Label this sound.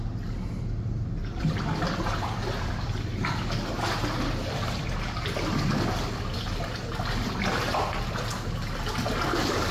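water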